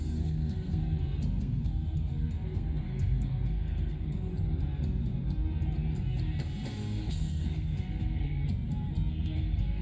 Ketagalan Boulevard, Taipei - anti-nuclear protester
rock band The Chairman, Zoom H4n+ Soundman OKM II